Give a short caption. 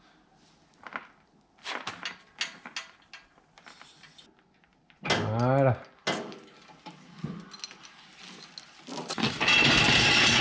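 Oak beams being handled with a hydraulic engine crane and chain sling: clanks, knocks and scrapes of chain and timber.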